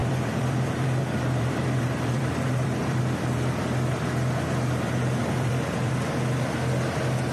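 A 50 HP John Deere tractor's diesel engine running steadily under load, powering a tractor-mounted mini combine harvester as it cuts paddy; a loud, even throb with dense machinery noise over it.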